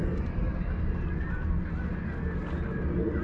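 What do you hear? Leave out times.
Steady low drone of a boat's engine with wind and water noise.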